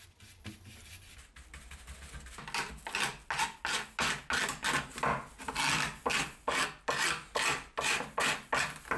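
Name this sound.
wood sanding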